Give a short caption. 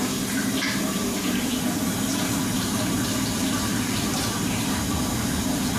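Water running steadily from a tap that has been opened to draw hot water from a combi boiler, a constant rush with a faint low hum beneath it.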